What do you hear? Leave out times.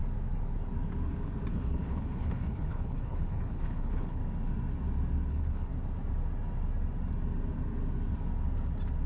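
Tatra Phoenix tipper truck's diesel engine and road rumble heard steadily from inside the cab.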